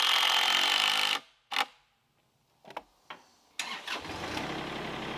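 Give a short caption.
A cordless drill whirs in two short bursts, driving screws into lumber.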